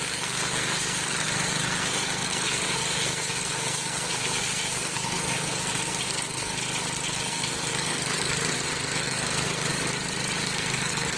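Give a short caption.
Engine of a Gravely Commercial 12 walk-behind tractor running steadily under load, driving its brush hog cutter through a thick pricker bush without bogging down.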